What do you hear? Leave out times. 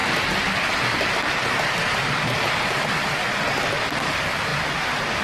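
Model train running on the layout's track and passing close by.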